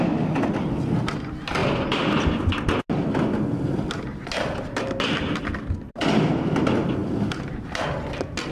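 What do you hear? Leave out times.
Skateboard run-ups and kickflip backside tailslide attempts on a steel handrail: wheels rolling on concrete, the tail sliding on the rail, and the board clattering and thudding when the skater steps off. The sound breaks off abruptly a few times.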